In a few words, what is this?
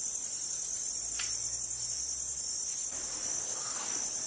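insects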